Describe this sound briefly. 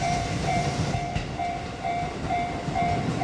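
Japanese level-crossing warning bell ringing with a fast, even, repeating ding over the low rumble of a JR Kyushu 787-series electric express train running on the rails. The bell keeps ringing without a break while the trains pass at the crossing.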